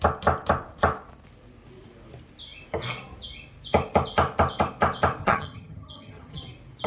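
Broad-bladed kitchen knife chopping garlic cloves on a thick wooden chopping block: quick runs of sharp knocks, about five a second, in two bursts with a pause of about two seconds between them and one last knock near the end.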